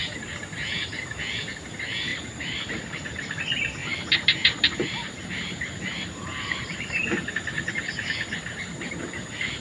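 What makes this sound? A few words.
heron chick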